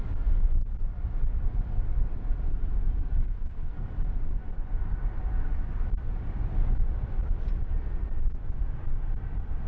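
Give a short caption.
Twin-engine widebody jet airliner's engines running on the runway: a steady low rumble with a faint steady whine.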